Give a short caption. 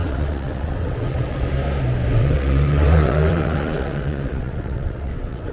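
Busy city street: cars driving past close by with people talking nearby.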